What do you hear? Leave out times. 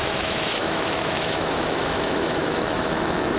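Nitro glow engine of a .120-size model sport plane running in flight, heard close up from a camera mounted right beside it, with its propeller.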